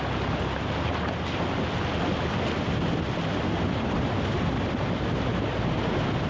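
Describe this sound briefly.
Rushing river water with wind on the microphone.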